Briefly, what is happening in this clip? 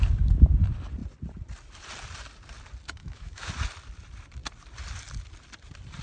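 Dry, dead strawberry leaves rustling and crackling as gloved hands gather and clear them from the bed.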